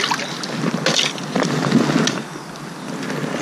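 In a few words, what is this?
fish splashing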